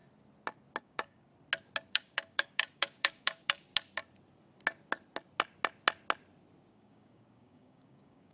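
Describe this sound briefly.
Parang machete chopping a thin wooden stick held against a log.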